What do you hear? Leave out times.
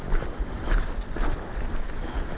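Wind rumbling on the body-worn microphone, with irregular scuffs and rustles of footsteps pushing along a narrow path through tall grass and ferns.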